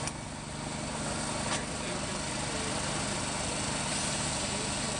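Small engine running at a steady speed, with a high hiss over it and a couple of sharp clicks in the first two seconds.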